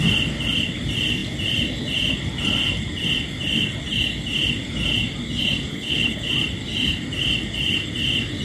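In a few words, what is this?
cricket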